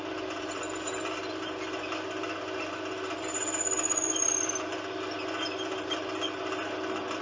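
Wood lathe running steadily while a drill bit is fed by hand into the end of the spinning wooden pipe blank, boring the draught hole. A faint high squeal sounds briefly around the middle.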